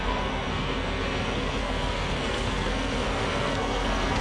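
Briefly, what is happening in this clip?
DB Class 232 'Ludmilla' diesel locomotive's V16 diesel engine working at full load: a loud, steady drone.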